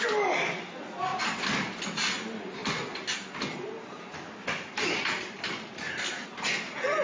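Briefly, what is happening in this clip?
Indistinct voices of arm-wrestlers and onlookers.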